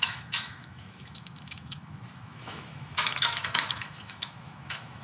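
Metal gate-latch hardware clinking as a chrome bolt and its fittings are worked by hand through the latch bracket: scattered light clicks, with a quick run of sharper clinks a little past three seconds in.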